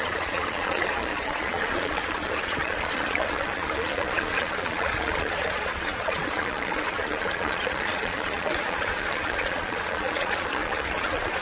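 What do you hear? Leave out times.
Shallow stream running steadily, water rushing past a small concrete weir.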